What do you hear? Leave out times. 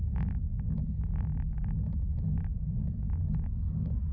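Steady low rumble of wind buffeting the microphone of a bicycle-mounted camera on a ride, with frequent sharp ticks and clicks.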